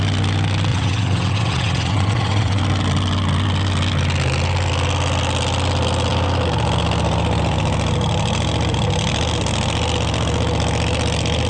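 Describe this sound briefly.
A 1520-horsepower mega truck engine running loudly at idle, heard from inside the cab, its pitch and level shifting a little now and then.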